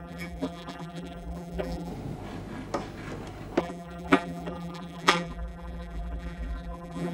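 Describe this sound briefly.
Forks and knives clinking and scraping on plates: irregular sharp clinks with a few louder knocks.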